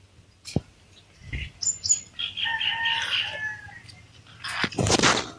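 Birds chirping in the background, then about five seconds in a short, loud slurp as hot green gram kanji (mung bean porridge) is sipped.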